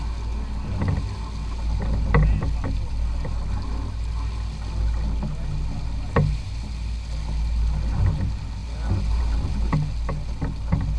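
Fishing boat under way: a steady low engine drone with irregular slaps and splashes of water along the hull and wake.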